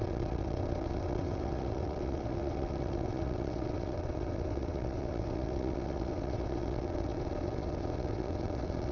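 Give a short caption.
Small 50 W CO2 laser cutter running a job, engraving and cutting out a logo in 6 mm MDF: a steady mechanical hum from the machine and its fume extractor.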